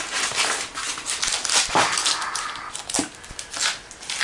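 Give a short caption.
Plastic comic-book bags crinkling and rustling as a stack of bagged comics is handled, with scattered small clicks and taps.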